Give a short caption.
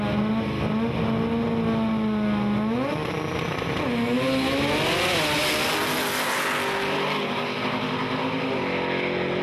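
Two drag cars launching and accelerating hard down the strip, engine pitch climbing and dropping back at each gear change.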